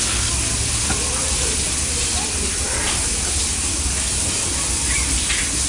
Duschen im Marzilibad, Aare 16 Grad, da ist die Dusche geradezu warm